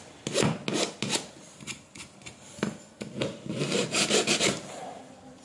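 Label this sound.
file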